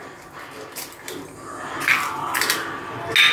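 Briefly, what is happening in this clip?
A hen's egg cracked into a small ceramic bowl.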